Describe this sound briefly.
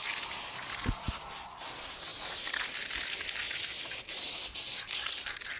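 Aerosol spray-paint can spraying onto a rough wall: long hissing strokes broken by short pauses.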